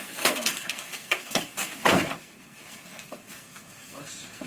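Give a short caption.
Plastic wrapping rustling.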